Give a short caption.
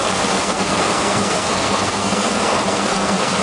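Boat engine running steadily with a constant low hum, under a wash of water and wind noise.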